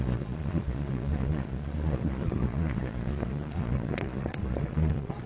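Wind buffeting the microphone, a steady low rumble, with a few brief sharp clicks around four to four and a half seconds in.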